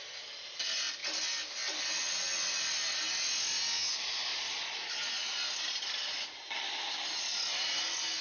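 Angle grinder cutting metal on a motorcycle, starting abruptly and running loud, with a few brief dips as the disc bites and eases off.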